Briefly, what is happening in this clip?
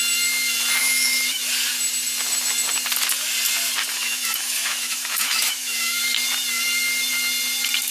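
Truck-mounted hydraulic loader crane at work unloading with a grab: a steady hum from the hydraulic drive with irregular knocks and clatter over it.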